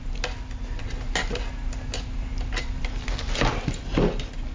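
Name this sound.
handling noise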